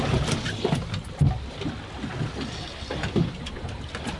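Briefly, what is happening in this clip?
Small fishing boat at sea in choppy water: a steady, uneven low rumble of water against the hull and wind.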